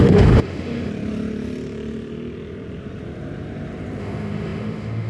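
A loud, busy sound with a few sharp clicks cuts off abruptly less than a second in. A faint, steady low hum with a few held tones remains, like a distant motor.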